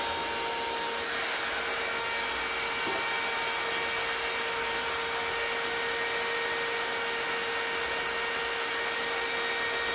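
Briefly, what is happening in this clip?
Table-mounted router running at speed, a steady high whine, while a wooden board is fed along the fence.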